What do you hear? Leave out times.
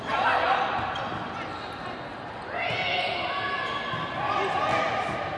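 Indoor volleyball play: the ball being struck, with players and spectators shouting and calling out at intervals.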